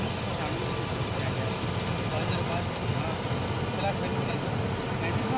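A combine harvester's diesel engine and threshing machinery running steadily while it cuts a dry standing crop, a continuous low rumble with a steady hum above it.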